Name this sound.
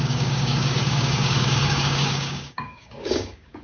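frying pan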